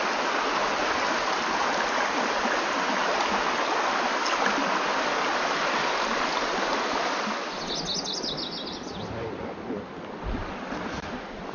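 Small mountain stream flowing, a steady rush of water that drops a little in level about eight seconds in. Just after the drop, a brief, rapid high-pitched trill is heard.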